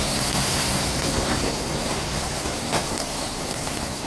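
Alcohol burner flames (Trangia-type spirit burners) burning with a faint steady hiss, with a few faint ticks.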